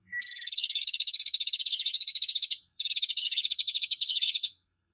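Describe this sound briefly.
Female prenjak (prinia) giving its buzzy 'tir' trill call over and over, in quick runs of short bursts with brief pauses.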